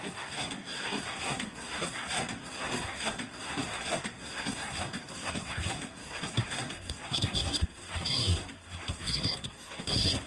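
Senfeng FLK120 automatic face mask making machine running: a dense, rhythmic mechanical clatter from its rollers and chain drives. A steady low hum and a higher whine come in about two-thirds of the way through.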